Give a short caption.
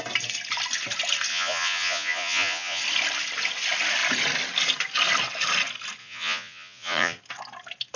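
Milk poured in a steady stream into a metal pot, splashing and frothing.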